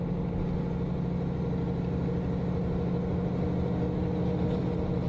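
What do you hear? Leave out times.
Diesel railcar's engine running under power as the local train pulls away, heard inside the passenger cabin.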